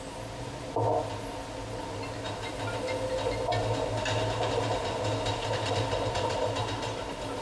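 Automated parking system's lift and carrier machinery running: a clunk about half a second in, then a steady electric-motor hum as the platform moves.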